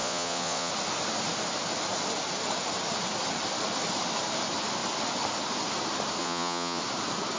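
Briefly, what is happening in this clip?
Small waterfalls spilling over mossy rock: a steady rush of falling water.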